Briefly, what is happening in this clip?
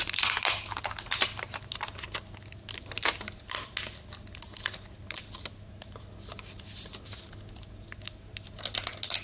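Protective plastic film being peeled off a new smartphone's screen and back.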